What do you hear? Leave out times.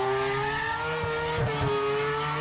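Rotary-engined drift car doing a burnout, its engine held at high revs on the limiter with repeated brief dips and climbs in pitch as the throttle is worked. The spinning rear tyres screech underneath.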